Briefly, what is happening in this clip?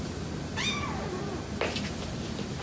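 Kittens mewing during play-wrestling.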